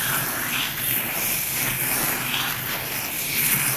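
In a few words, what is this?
hiss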